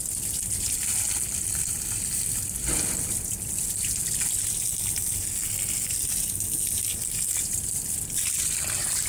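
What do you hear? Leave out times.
Water from a garden hose pouring and trickling into the soil basin around the base of a lemon tree, a steady running-water hiss.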